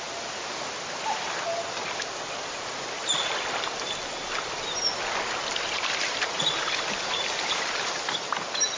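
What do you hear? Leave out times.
Oars of a rowboat dipping and splashing in lake water at irregular strokes, with water lapping in between.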